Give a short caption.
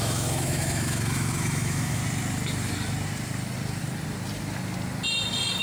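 A motor vehicle's engine, likely a motorcycle, running with a steady low rumble.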